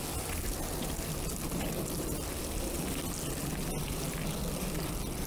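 Footsteps on a dirt path, with a steady rustle and a low rumble of wind and handling on a phone's microphone.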